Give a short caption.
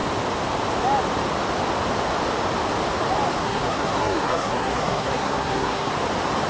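Steady rush of water from Gullfoss, a large two-tiered waterfall, falling into its gorge.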